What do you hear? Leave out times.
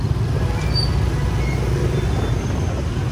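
Street traffic dominated by motorbike engines: a steady low rumble.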